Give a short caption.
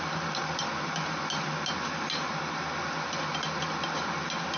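Wooden spatula stirring glass noodles and shrimp in a nonstick frying pan, with irregular clicks and knocks as it scrapes and taps the pan. A steady low hum runs underneath.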